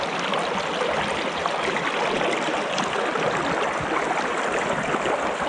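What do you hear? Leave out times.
River water rushing steadily over a shallow current, with a few low thumps.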